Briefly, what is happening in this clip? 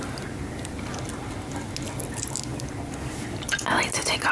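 Close-miked eating of sauce-coated king crab and lobster: wet chewing, biting and smacking mouth sounds in quick, clicky succession.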